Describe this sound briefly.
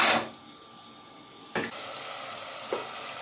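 Chef's knife chopping fresh mint on a wooden cutting board: a few separate knocks and scrapes.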